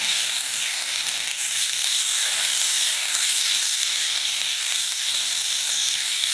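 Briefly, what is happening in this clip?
Chicken neck meat sizzling in melted butter in a cast iron pan over a wood fire.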